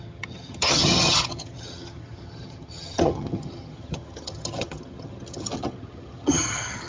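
Sheet-metal access panel of an air handler being handled and pulled off. There is a scrape about half a second in, a sharp click, a few light ticks, then the metal panel scraping and rattling free near the end, over a low steady hum.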